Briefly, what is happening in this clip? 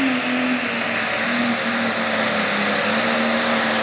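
International 1066 Light Pro Stock pulling tractor's turbocharged diesel engine running flat out under load while dragging the sled.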